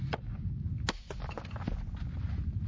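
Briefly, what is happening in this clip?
Dry branches being handled, knocked and snapped over a wooden chopping stump: a string of sharp cracks and clatters.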